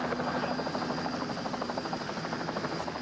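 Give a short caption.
Helicopter close by, its rotor beating in a rapid even pulse over a steady engine tone and a thin high whine.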